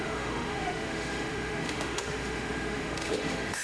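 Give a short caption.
Roper Whitney CNC autobrake folder running: a steady hum of several tones, with motor whines that rise and fall several times and occasional clicks as the backgauge and bending beam are driven to new positions.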